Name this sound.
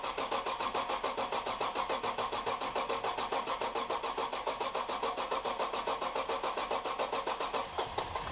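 car engine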